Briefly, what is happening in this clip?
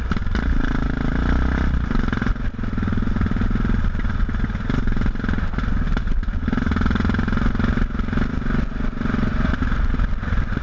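Yamaha XT660X's single-cylinder engine running through Leo Vince aftermarket exhausts while the bike is ridden over a dirt trail. The engine note drops off and picks up again several times as the throttle is eased and reopened, with scattered knocks.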